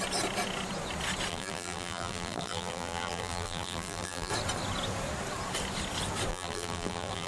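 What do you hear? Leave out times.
Kitchen knife chopping octopus on a thick wooden chopping block: a run of irregular knocks as the blade strikes the wood.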